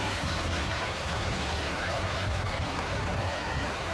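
Wind blowing against the microphone, with a steady wash of sea surf underneath.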